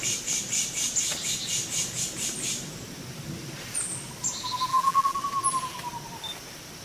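Bird-calling imitation of an alarm sound: a rapid run of hissing pulses, about six a second, for roughly three seconds, then a wavering whistled trill that rises and falls, in the manner of an eastern screech owl. Short high chip notes from songbirds answer around it.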